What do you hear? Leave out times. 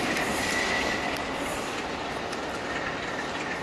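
Train of Mark 2 coaches with Class 47 diesel locomotive 47746 on the rear rolling by on the track, wheels clattering with a faint high squeal, the noise fading steadily as the train draws away.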